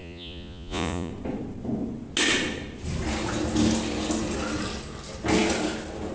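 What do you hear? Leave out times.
Kitchen handling sounds.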